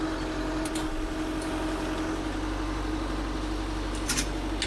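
Branson 5220C compact tractor's diesel engine running steadily, with a constant hum, while the front-loader grapple lifts a stump. A few sharp clicks come near the end.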